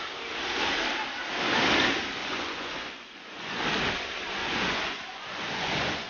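Fast-flowing mountain stream rushing over rocks, its noise swelling and fading about once a second.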